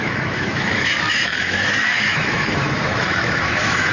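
Street traffic noise: motor vehicle engines, motorcycles among them, running with a steady din that swells briefly about a second in as one passes.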